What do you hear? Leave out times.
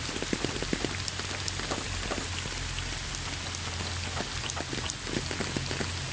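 Steady rain: an even hiss with many separate drops striking close by.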